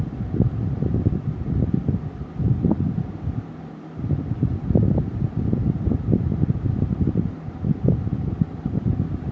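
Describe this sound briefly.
Air from a running fan buffeting the microphone: a continuous low, uneven rumble.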